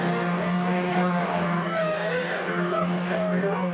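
Compact four-cylinder stock cars racing around an asphalt oval, their engines holding a steady drone as they run side by side at speed.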